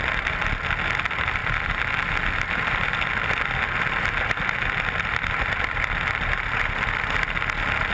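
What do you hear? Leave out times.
Intermediate sprint car's engine running hard at racing speed on a dirt oval, a loud, steady roar mixed with wind rush, heard muffled through a helmet-mounted camera.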